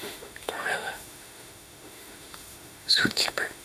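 A young child whispering, with a short, louder breathy burst about three seconds in.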